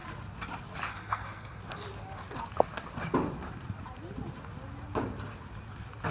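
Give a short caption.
A horse galloping a barrel-racing pattern in a dirt arena, its hoofbeats coming as scattered knocks, with people talking nearby and a steady low hum underneath.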